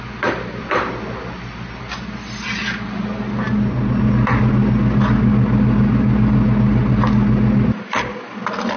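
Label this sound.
motor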